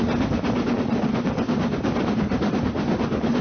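Steam locomotive heard close up: a loud, dense rush of steam with a rapid crackling flutter and a low steady hum, starting abruptly a moment in and cutting off suddenly.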